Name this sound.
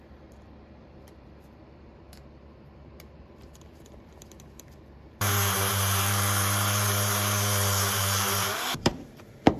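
power tool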